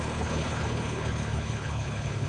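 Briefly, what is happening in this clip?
ATV engine running steadily while riding a dirt trail, with wind and tyre noise over the engine hum. The engine note shifts in pitch a couple of times as the speed changes.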